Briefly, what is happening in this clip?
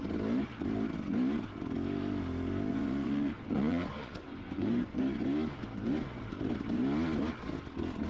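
2018 Husqvarna TX300 two-stroke enduro bike engine, carbureted.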